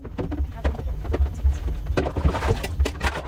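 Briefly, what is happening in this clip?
Dishes clinking and knocking against each other and the sink as they are washed and set into a dish rack: a string of sharp, irregular clatters over a low, regular pulsing in the background.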